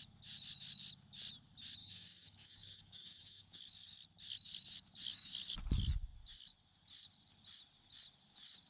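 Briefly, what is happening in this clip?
Nestlings begging in the nest.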